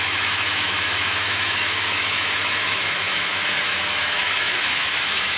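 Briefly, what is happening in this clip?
Commercial reverse-osmosis water plant running.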